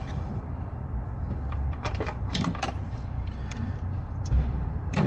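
Sharp metallic clicks and clinks of parts and tools being handled in an engine bay, a few scattered through and the loudest near the end, over a low steady rumble.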